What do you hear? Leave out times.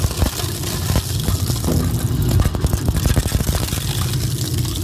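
Industrial twin-shaft shredder running with a steady motor hum, its rotating cutter blades crunching plastic oil jugs and a metal plate with many sharp, irregular cracks and snaps.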